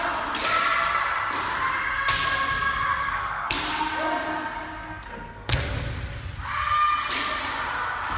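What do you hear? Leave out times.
Kendo sparring: bamboo shinai clacking together and striking armour, and bare feet stamping on the hall floor, a dozen or so sharp hits at irregular moments. Long drawn-out kiai shouts ring out between the strikes, and the hits echo in the large hall.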